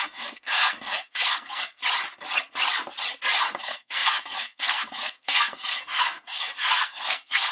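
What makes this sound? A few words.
slicer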